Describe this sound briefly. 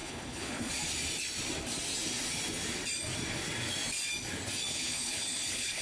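Loaded coal gondola wagons of a freight train rolling past: steel wheels screeching in high, shifting tones over a steady rumble.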